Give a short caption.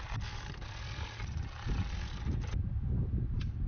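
A socket ratchet being worked on a bolt.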